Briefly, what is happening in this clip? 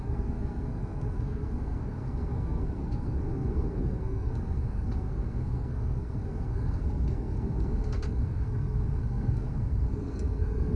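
Cabin noise of a Boeing 737 MAX taxiing: its CFM LEAP-1B engines at idle thrust, heard from a seat over the wing as a steady low rumble.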